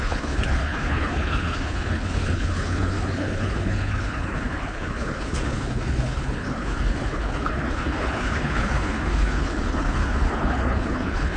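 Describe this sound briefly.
Road traffic on a multi-lane city street: cars driving past with a steady rumble of engines and tyres, and an engine hum that rises and fades as single vehicles pass.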